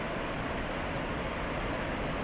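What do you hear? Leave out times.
Ocean surf breaking along a sandy beach, heard as a continuous, even rush of waves with no single crash standing out.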